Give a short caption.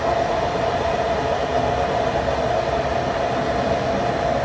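TCDD DE 24000 diesel-electric locomotive working steadily with its train under way: a continuous engine drone with a steady mid-pitched tone, over the rumble of the train on the rails.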